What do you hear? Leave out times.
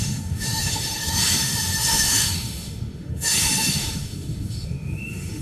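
Freight train of gondola cars rolling past: a steady low rumble of wheels on rails, with high-pitched wheel squeal coming and going many times.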